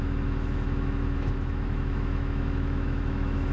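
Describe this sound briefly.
Tractor engine running steadily, heard from inside the cab.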